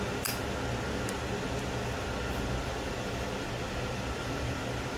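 One sharp click about half a second in as the Microtech Scarab 2 out-the-front knife is handled during reassembly, followed by a few faint ticks, over a steady low hum of room noise.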